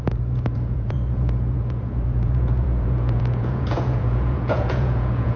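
A steady low droning hum of room machinery, with a few light clicks and taps scattered through it.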